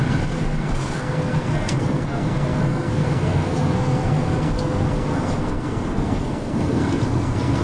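Steady low rumble of a jet airliner cabin, with a faint steady whine above it and an occasional small click.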